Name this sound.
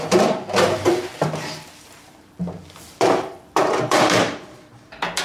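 planer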